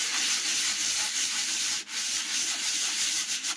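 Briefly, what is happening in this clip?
Hand sanding a flat wooden board with a sanding disc on a round backing pad, rubbed rapidly back and forth in long runs broken by a few short pauses.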